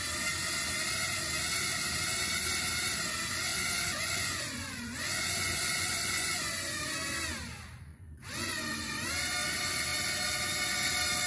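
Small drone motors, driving the wheels of a toy monster-truck build, running with a high whine. The pitch sags about four and a half seconds in, the sound cuts out for about half a second a little past the middle, then it picks up again and holds steady.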